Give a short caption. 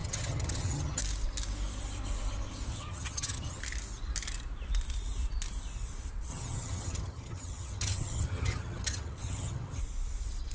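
Aerosol spray paint can hissing in repeated short bursts as paint is sprayed onto a wall, over a steady low rumble.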